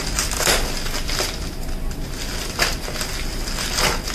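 Scissors snipping through plastic tubular bubble wrap, with faint crinkling of the plastic packaging. A few sharp snips, the loudest about half a second in.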